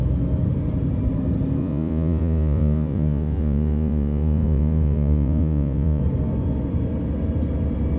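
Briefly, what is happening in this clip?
City bus driving, heard from inside: a steady engine and road rumble.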